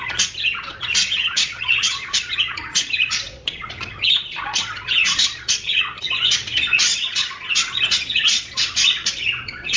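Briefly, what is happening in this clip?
Budgerigar chattering and warbling: a fast, unbroken run of high chirps, clicks and squawks.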